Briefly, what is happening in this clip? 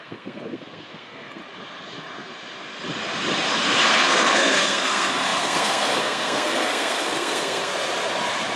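Boeing 787-9 Dreamliner's GEnx-1B jet engines at approach power as the airliner passes low overhead on final approach.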